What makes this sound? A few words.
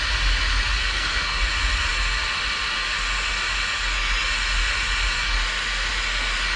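hair dryer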